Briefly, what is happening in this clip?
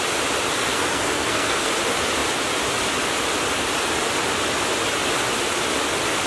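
Mountain waterfall cascading over rock ledges into a pool: a steady, unbroken rush of falling water.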